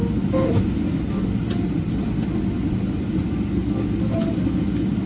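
Steady low rumble inside the cabin of a Boeing 777-300 taxiing after landing, made up of engine noise at taxi power and the cabin air system.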